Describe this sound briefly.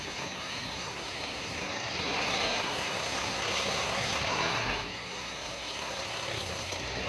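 Hino 500 truck's diesel engine idling, running again after a cylinder head gasket replacement.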